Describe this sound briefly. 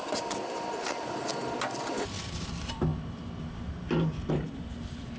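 Old carpet being pulled and torn off metal boat trim by hand, with scattered light clicks and rustling.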